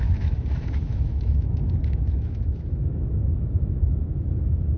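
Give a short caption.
Steady low road and engine rumble heard from inside a moving vehicle on a highway.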